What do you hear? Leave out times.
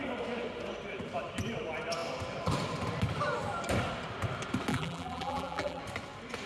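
Volleyballs being hit and bouncing on a sports-hall floor: irregular sharp smacks and thuds, some louder than others, over the chatter of players in a large hall.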